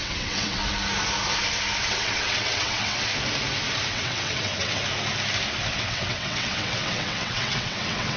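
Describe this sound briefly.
N gauge model steam locomotive running round the layout: a steady whir and hiss from its small motor and wheels on the rails.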